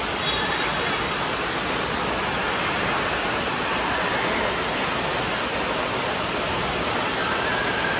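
Steady rush of water slide water pouring out of the tube exit and churning in the splash run-out pool.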